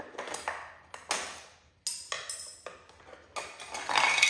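Flathead screwdriver prying the intake flappers out of a motorcycle's air inlet: a string of sharp clicks and scrapes, with a louder ringing clatter a little past three and a half seconds in as a part comes free.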